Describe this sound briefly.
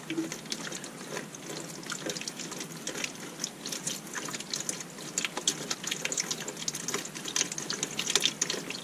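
The last bit of water in a toilet tank draining out around the loosened base of the fill valve, dripping and trickling into a bucket in small irregular drips and splashes.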